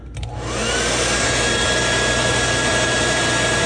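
Hand-held hair dryer switched on about a third of a second in. Its motor whine rises in pitch as it spins up, then it runs steady on its blowing noise.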